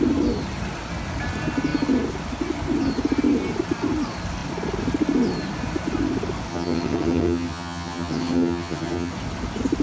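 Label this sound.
pigeon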